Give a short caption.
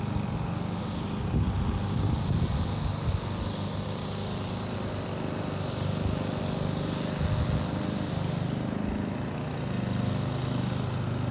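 Box truck's engine idling steadily.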